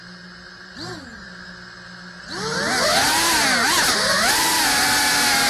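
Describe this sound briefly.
GEPRC Cinelog 35 cinewhoop FPV drone's brushless motors and propellers.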